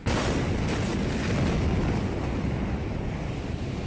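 Blast of the 2020 Beirut port ammonium nitrate explosion reaching the phone: a sudden loud boom about a quarter second in, then a heavy, steady rumbling roar that keeps on.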